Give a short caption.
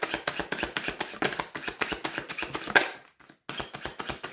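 A deck of tarot cards being shuffled by hand, a fast run of cards flicking and slapping against each other.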